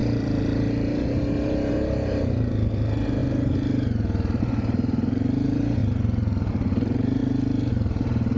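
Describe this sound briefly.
Dirt bike engine being ridden hard on a dirt track, its pitch repeatedly rising under throttle and dropping back as the rider works the throttle and gears.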